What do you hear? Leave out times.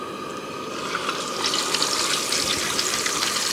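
Floured whole rockfish shallow-frying in hot oil in a skillet, sizzling and crackling.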